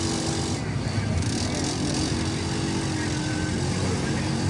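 ATV engine running hard and steady as the quad spins doughnuts through a mud pit, its pitch wavering a little with the throttle. About a second in, a hiss of mud and water spraying off the tyres rises over it for about a second.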